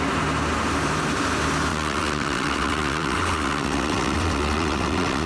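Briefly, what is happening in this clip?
Irish Rail 29000 class diesel multiple unit idling at a standstill, its underfloor diesel engines running with a steady low throb and a fainter steady hum above it.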